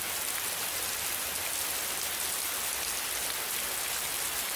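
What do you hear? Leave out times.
A steady rain-like hiss with faint scattered ticks and a low hum underneath.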